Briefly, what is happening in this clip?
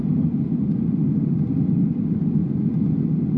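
Steady roar of jet engines and rushing air inside the cabin of a Boeing 737 airliner descending on approach to land, with flaps extended.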